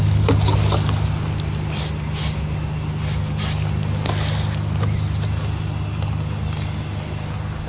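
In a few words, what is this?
motor hum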